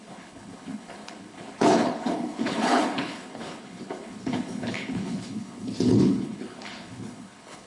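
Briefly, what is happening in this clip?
Stage chairs and microphone stands being moved and set up: scattered knocks, bumps and clunks over low steady background noise.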